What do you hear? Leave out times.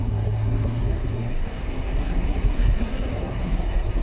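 Steady engine and road noise of a moving car, heard from inside its cabin, with a continuous low hum.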